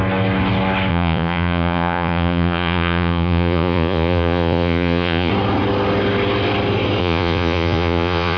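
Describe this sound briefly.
Propeller aircraft's piston engine running steadily.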